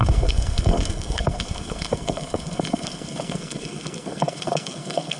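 Underwater sound picked up by a submerged camera: a loud rush of water noise that fades away over the first two seconds, leaving a quiet background with scattered sharp clicks and ticks.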